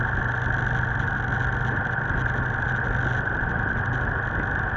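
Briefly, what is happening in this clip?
Steady drone of a moving motorbike's engine mixed with wind and road noise, heard from a camera on the bike.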